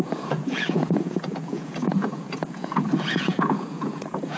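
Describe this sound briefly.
Irregular knocks and clicks with several short hissing bursts, from a small boat on the swell and a spinning rod and reel being worked against a hooked false albacore.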